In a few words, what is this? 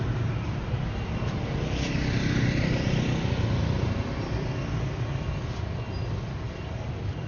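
motorbike traffic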